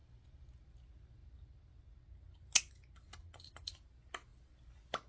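Sharp clicks and taps from lip-makeup packaging being handled, a lip tint's cap and wand and a small lipstick tube. There are about six separate clicks in the second half, the first and loudest about two and a half seconds in, over a faint low hum.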